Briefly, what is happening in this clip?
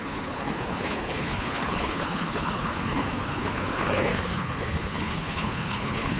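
Kymco Like 125 scooter's single-cylinder four-stroke engine running while riding, mixed with steady road and traffic noise.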